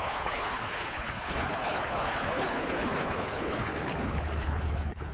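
Rushing water and the hiss of a raft sliding down a water slide tube, with wind on the microphone. About four seconds in, a low rumble joins as the raft slides out into the water of the runout channel.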